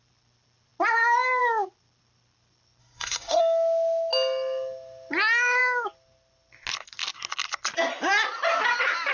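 A cat meowing three times, loud and drawn out, into a video doorbell. About three and a half seconds in, a two-note doorbell chime rings and holds for a few seconds. Near the end, laughter and a busy jumble of sound take over.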